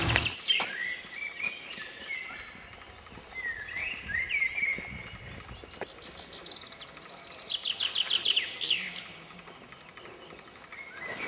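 Songbirds singing faintly: a few short chirps, then rapid trills, over quiet outdoor ambience that grows a little louder near the end.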